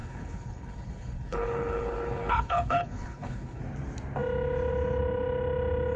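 Door-access intercom call box placing a call after its button is pressed: a steady tone about one and a half seconds in, three quick dialing beeps, then a two-second ringing tone while the call waits to be answered.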